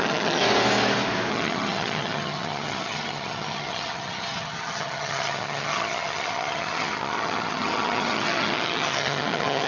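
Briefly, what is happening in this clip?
Engines of IMCA hobby stock race cars running laps on a dirt oval. The sound swells as the cars pass near and fades as they go around the far end.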